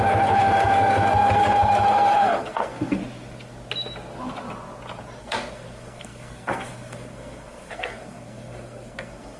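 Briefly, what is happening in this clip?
Computerised household sewing machine stitching fabric: a steady motor whine with rapid needle strokes, creeping slightly higher in pitch as it runs.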